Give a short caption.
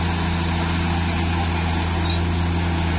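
A bulldozer's diesel engine running steadily.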